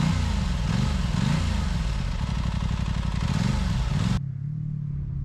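Aprilia Tuono 660's parallel-twin engine running on the move with wind noise, its pitch rising and falling repeatedly. A little over four seconds in, the sound cuts abruptly to a steadier low hum.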